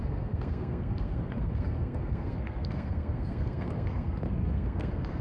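Light, irregular footsteps on a hard floor over a steady low rumble of room and microphone noise.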